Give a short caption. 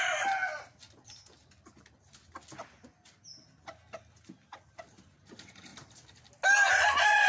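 Roosters crowing.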